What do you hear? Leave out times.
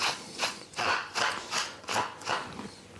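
A wooden pepper mill grinding black pepper onto pigeon breasts, a quick run of about eight short rasping twists.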